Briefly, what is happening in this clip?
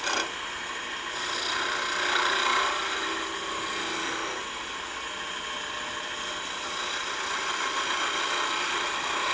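Wood lathe running while a skew chisel takes a series of cuts on a spinning spindle, each pass a hissing shaving sound.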